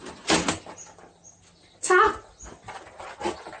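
A dog fetching a tossed toy ball: a sharp knock about half a second in, then faint scuffles and a few tiny high squeaks as it picks the ball up.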